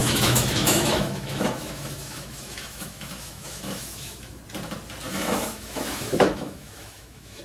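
Close handling noises: rubbing and sliding sounds with a few knocks, loudest at the start and again about six seconds in.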